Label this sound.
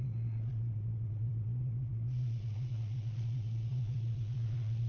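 machine hum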